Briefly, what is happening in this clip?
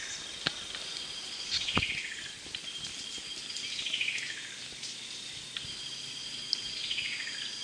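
Rainforest birdsong and insects.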